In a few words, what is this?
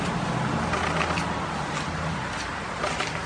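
traffic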